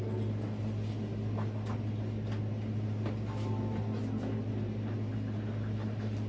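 A steady low hum runs through, with scattered light knocks and clatter as things are handled and wiped around the stove and counter.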